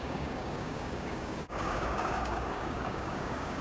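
Busy city street traffic with trams running on street track: a steady mix of cars and trams on rails. The sound drops out briefly about one and a half seconds in, then resumes a little louder.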